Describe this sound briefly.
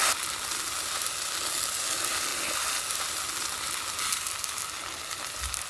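Ham and cheddar sandwich on sourdough frying in a pan.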